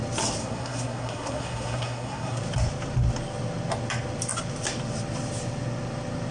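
Small clicks and taps from a Biosys BPM-200 pulse oximeter's plastic casing being handled and turned over, with two heavier knocks about three seconds in, over a faint steady hum.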